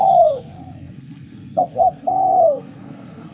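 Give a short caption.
A dove cooing over and over.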